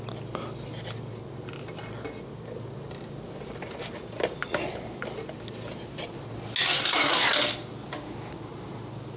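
Small metallic clicks and handling noises as a rubber fuel hose and its clamp are worked onto a motorcycle fuel petcock by hand, with a louder rustling clatter lasting about a second a little past the middle.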